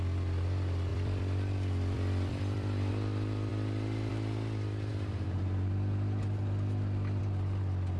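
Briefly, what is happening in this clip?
Off-road vehicle engine running steadily under way, its pitch dipping and climbing back a few times as the throttle changes.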